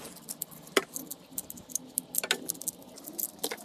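Knife cutting pieces off a horseradish root: quick scratchy ticks of the blade, with three sharper knocks as pieces drop into the plastic barrel below.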